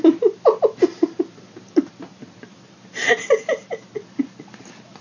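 Soft, breathy laughter in quick short bursts, in two bouts: one at the start and another about three seconds in.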